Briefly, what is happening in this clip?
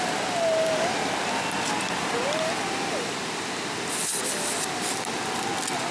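Steady rush of a rocky river flowing over shallow riffles. A faint wavering high tone comes and goes in the background, with a few light clicks.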